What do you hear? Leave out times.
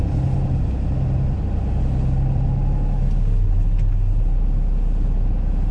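Peterbilt rollback tow truck driving, heard from inside the cab: a steady engine drone and road noise, the engine note stepping up and down a few times.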